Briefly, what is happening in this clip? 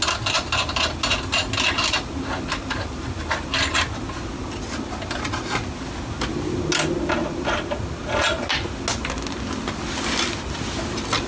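Socket ratchet clicking in several quick runs.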